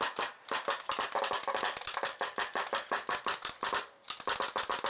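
2k2 Autococker paintball marker dry-fired with no paint, shooting rapidly at about six or seven sharp pops a second, with a short break about four seconds in.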